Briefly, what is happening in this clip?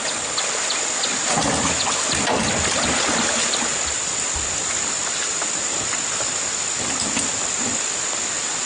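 Steady high-pitched insect drone.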